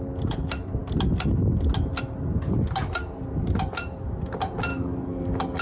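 Plastic clicking and ratcheting of a Greedy Granny toy's mechanism as it is pressed over and over, about three sharp clicks a second, with handling knocks underneath.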